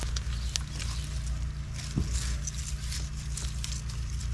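Light rustling and crackling of a geranium and potting soil being handled in a coco-fibre-lined window box, over a steady low rumble.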